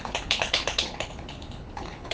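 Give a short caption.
Aerosol spray can of camouflage sand paint spraying in many quick short bursts.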